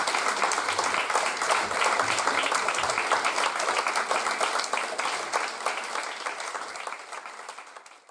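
Audience applauding at the end of a string orchestra piece: many hands clapping in a dense patter that grows fainter toward the end.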